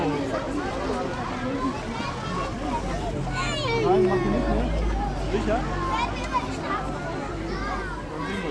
Bad Orb, Hauptstrasse, St. Martins-Umzug - Laternelaufen 2018
A kindergarden in Bad Orb walks with the children, the parents and the organisers through Bad Orb with lanterns, singing traditional songs about St. Martin, a common practice in Germany, in catholic towns like Orb they sing songs about the saint st. martin. Recorded with the H2 by Zoom.